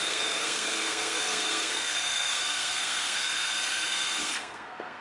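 Cordless drill boring screw holes in a wooden deck plank: the motor spins up with a brief rising whine, runs steadily at full speed for about four and a half seconds, then stops.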